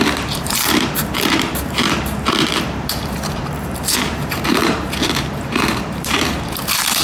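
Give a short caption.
A person chewing crispy pork back-fat chicharon (deep-fried pork skin crackling).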